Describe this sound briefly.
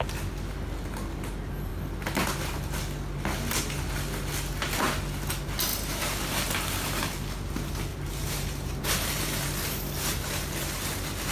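Bubble-wrap and plastic packaging being torn open and rustled by hand, with scattered sharp crackles and snaps.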